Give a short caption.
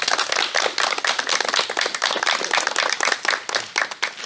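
A group of people applauding.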